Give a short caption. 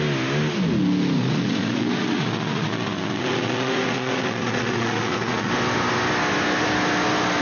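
Supercharged, methanol-fuelled V8 Hemi engines of a multi-engine pulling tractor running loud and revving.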